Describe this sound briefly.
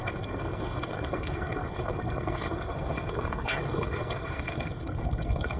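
Liquid bubbling and pouring in a steaming cast-iron cauldron.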